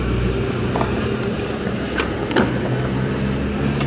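Skateboard wheels rolling on concrete, then a light clack followed by a much louder sharp clack of the board on the pavement about two and a half seconds in.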